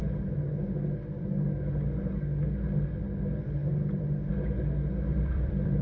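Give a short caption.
Underwater treadmill for dog hydrotherapy running, heard through a submerged camera.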